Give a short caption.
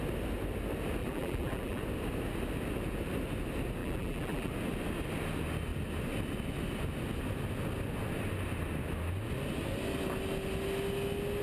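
Heavy wind and tyre noise on a camera mounted low by the wheel of a Ferrari 348 GTS on the move. The car's V8 engine runs underneath, its note rising and falling gently.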